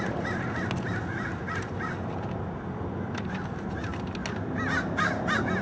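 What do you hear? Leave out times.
Crows cawing in repeated bursts of short, harsh calls over steady outdoor background noise.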